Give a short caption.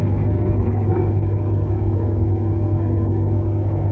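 ER9M electric multiple unit running between stations, heard from inside the passenger car: a steady low hum with several held tones over a rumble.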